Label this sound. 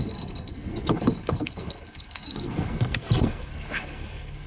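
outboard motor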